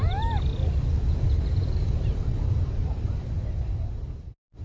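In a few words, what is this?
owl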